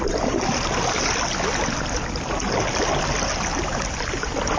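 River water lapping and trickling against an inflatable paddleboard, with small splashes from a hand trailing through the water.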